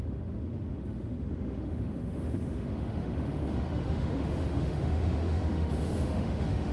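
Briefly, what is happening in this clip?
Freight locomotive air horn sounding as the train passes.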